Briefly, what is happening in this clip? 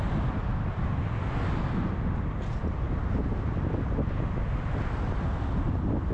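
Steady wind noise buffeting the microphone of a camera riding along on a bicycle, a constant low rumble.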